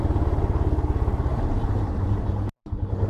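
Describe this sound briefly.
Motorcycle engine running steadily while the bike is ridden down a winding mountain road, with a low rumble underneath.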